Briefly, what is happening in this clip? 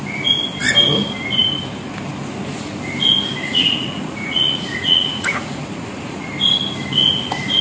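Cockatiel singing to its reflection: phrases of short clear whistled notes, repeated with small pauses, with a few sharper chirps among them.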